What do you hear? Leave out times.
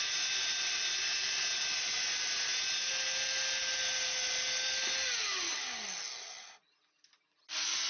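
Angle grinder with an abrasive disc grinding the steel blade of an old butcher knife: a steady motor whine over the hiss of the disc on metal.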